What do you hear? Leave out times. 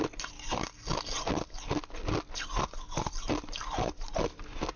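Pink basil-seed ice cubes crackling and cracking in rapid, irregular snaps as a slab of joined cubes is broken apart by hand and the ice is crunched.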